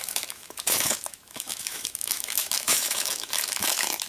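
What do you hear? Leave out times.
Clear plastic packaging bags crinkling and rustling on and off as small toy parts are handled and taken out of them.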